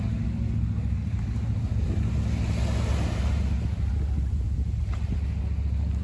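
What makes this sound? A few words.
sea waves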